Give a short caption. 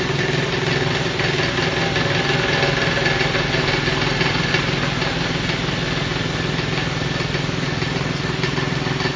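Antique 12-inch Diehl oscillating table fan with steel blades running at medium speed: a steady motor hum with air noise, from bearings that are a little worn.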